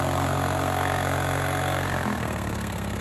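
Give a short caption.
Honda EX1000 portable generator's small engine running steadily.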